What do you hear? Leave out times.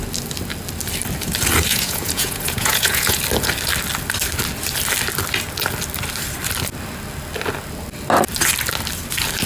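Silicone spatula stirring and scraping thick cookie dough around a mixing bowl, with scattered scrapes and a few sharper knocks.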